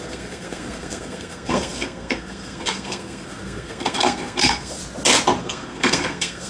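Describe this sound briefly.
Colored pencil scratching on paper in short, irregular shading strokes, with scattered small clicks and knocks of pens and markers on the tabletop.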